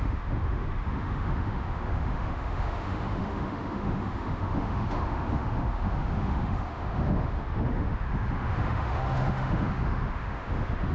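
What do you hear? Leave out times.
Street traffic at a city intersection.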